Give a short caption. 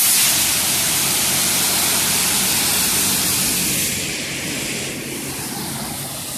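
Touchless car wash machinery with its motor humming steadily.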